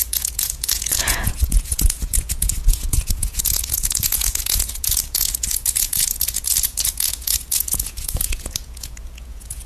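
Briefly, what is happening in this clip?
Long acrylic fingernails clicking, scratching and rubbing together right at a microphone in fast, crackly runs, with low thumps from the hands brushing near it.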